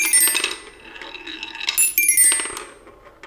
Gesundheitszentrum Bergmannstr. - kugelbahn @ kinder doctor
19.01.2009 11:15
klang einer kugelbahn beim kinderarzt
sound of a ball path toy at the children doctor's practice
Berlin, Deutschland, 19 January 2009, 11:15